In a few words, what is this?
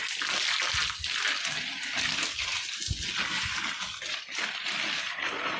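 water spray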